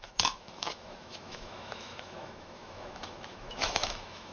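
A few light clicks, then a short scratchy rustle about four seconds in as a cat's paw moves against the cardboard box it is lying in.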